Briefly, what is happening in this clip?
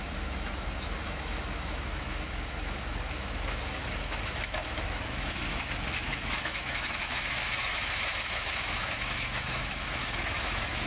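Diesel engines of a Hyundai excavator and a concrete mixer truck running steadily, the engine note rising and falling in places as the excavator works. Gravel is poured from the excavator bucket into the mixer's hopper.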